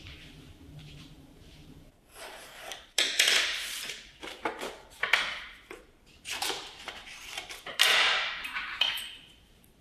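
Paper being cut with scissors and handled: a run of about half a dozen short swishes and rustles, each starting suddenly and fading, that stop near the end.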